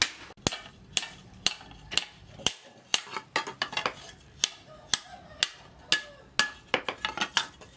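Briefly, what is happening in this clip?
Hand hammer striking a red-hot steel axe head, forged from a tractor plough disc, on a small stake anvil.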